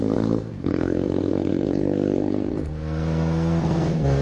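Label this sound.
motorcycle engine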